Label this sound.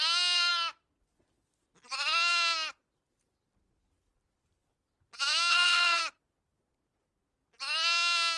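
sheep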